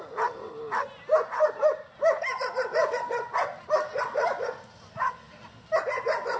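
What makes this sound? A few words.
dog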